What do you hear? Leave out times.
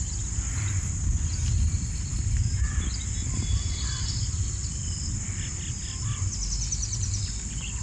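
Steady, shrill chorus of insects calling without a break, with short repeated chirps cutting in and out over it and a low rumble underneath.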